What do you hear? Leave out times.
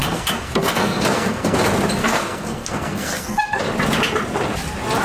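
Heavy cast-iron cauldrons and their metal burner stands being handled and shifted on a steel truck liftgate: a series of knocks and scrapes.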